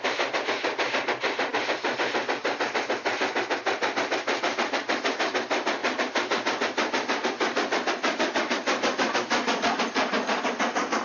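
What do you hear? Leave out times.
Steady steam hiss from a standing steam locomotive.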